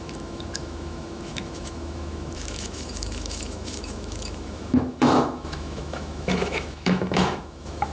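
Sharp clinks and knocks of wooden chopsticks and dishes against a glass food container. They come in a cluster of about six strikes starting about four and a half seconds in, the loudest near the start of the cluster, after a stretch of faint room tone.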